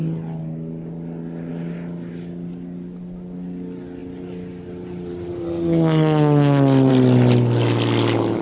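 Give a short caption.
Propeller aerobatic plane's piston engine heard from inside the cockpit, droning steadily with its pitch shifting through manoeuvres.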